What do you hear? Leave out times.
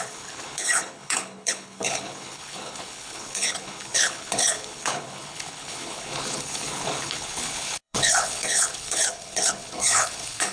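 Spatula scraping and knocking against a metal kadai as a fish-intestine and brinjal curry is stirred, over a sizzle of frying oil.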